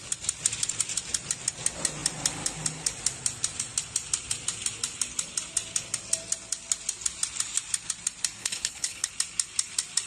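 Battery-powered toy train running around its plastic track, its mechanism giving a steady, rapid, even clicking, several clicks a second.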